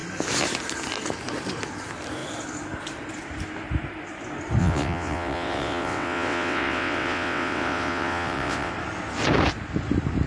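Trackside outdoor ambience: a low, steady hum with faint background noise. A thump comes about four and a half seconds in, and a short, loud thump comes just before the end.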